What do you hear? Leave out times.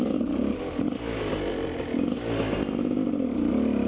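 Husqvarna WR 250 two-stroke enduro bike engine running and revving up and down as it climbs a rocky dirt trail, heard from the rider's helmet. Scattered knocks throughout.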